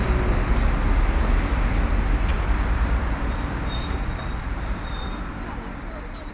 Noon time, in the Street, Walking through a variety of shops, Construction Sound, Traffic Sound, Binaural recording, Zoom H6+ Soundman OKM II